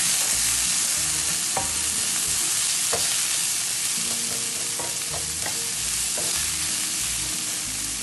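Chopped red onion and green chillies sizzling steadily in hot oil in a nonstick frying pan as they are sautéed, stirred with a wooden spatula that now and then gives a short scrape or tap against the pan.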